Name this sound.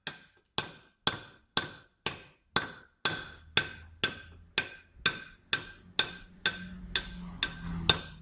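hammer and chisel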